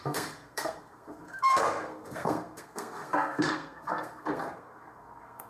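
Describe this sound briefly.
Irregular metal clunks and knocks from handling at a drill press with a tapping head.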